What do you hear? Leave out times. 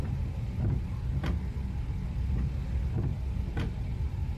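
Car driving on a wet road in the rain: a steady low rumble of engine and tyres.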